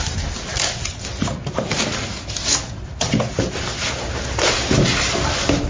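Cardboard box flaps being opened and a black padded case pulled out of the box: irregular rustling and scraping of cardboard with soft knocks, over a low steady rumble.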